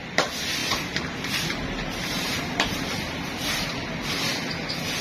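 Steady outdoor background noise, a rushing hiss, with a few sharp clicks, one about half a second in and one near three seconds.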